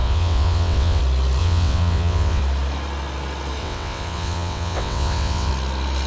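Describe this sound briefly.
Heavy diesel engines of dump trucks and a crawler excavator running with a steady deep drone.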